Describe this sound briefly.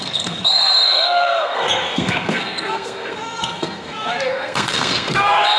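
Volleyball rally in a gym.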